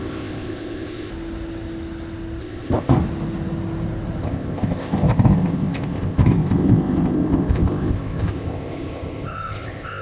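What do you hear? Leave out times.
Heavy snow-clearing machinery, a wheel loader and dump trucks, running with a steady engine hum.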